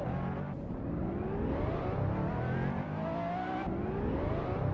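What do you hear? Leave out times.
Sports car engine accelerating hard through the gears again and again.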